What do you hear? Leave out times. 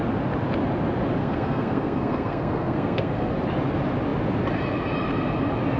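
Steady, dense background noise of a large hall, strongest in the low range.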